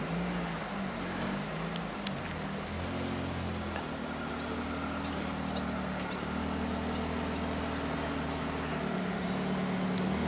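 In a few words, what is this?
engine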